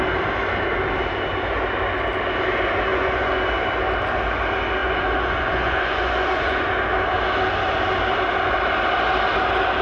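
Airbus Beluga XL's two Rolls-Royce Trent 700 turbofans running as the aircraft taxis and turns onto the runway. A steady jet whine over a rushing hiss, growing slightly louder toward the end.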